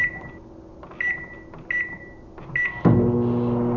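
Microwave oven keypad beeping four times as it is set, then the oven starting up about three seconds in with a steady hum.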